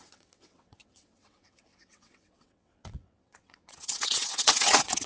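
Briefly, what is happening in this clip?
A stack of Upper Deck hockey cards being flipped through by hand.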